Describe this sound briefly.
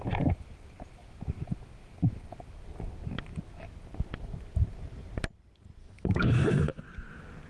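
Water sloshing and gurgling around an underwater camera housing, muffled, with many sharp clicks and knocks and several louder rushing bursts.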